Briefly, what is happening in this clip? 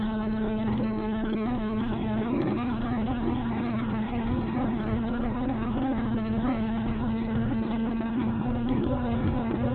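Alfa Romeo Arna's flat-four boxer engine running hard under load, heard from inside the cabin and very loud.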